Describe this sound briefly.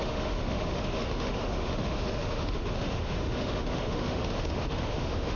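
Cat gas turbine of a Sanger race boat with Arneson surface drive running steadily at speed: a thin high turbine whine and lower steady tones over a dense rush of wind and water noise.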